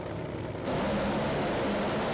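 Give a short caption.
Nitro Funny Car's supercharged V8 fuel engine running and revving at high power, in a string of clips that cut abruptly one to the next.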